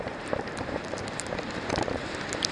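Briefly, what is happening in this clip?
Mountain bike tyres rolling fast over a wet, muddy dirt track, with many small clicks and spatters of mud and grit, under steady wind noise on the helmet-mounted camera's microphone.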